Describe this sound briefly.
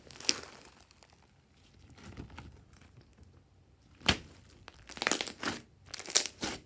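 Hands squeezing and kneading glossy slime.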